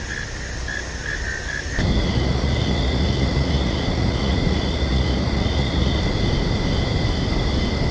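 Night insects chirping in steady, pulsing high trills over a low hiss. The chorus changes abruptly about one and a half seconds in, when the hiss grows louder, and shifts higher again near the end.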